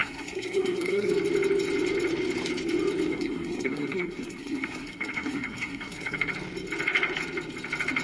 contact mic on babystay
the city, the country & me: july 8, 2011
Workum, The Netherlands, 8 July, 13:43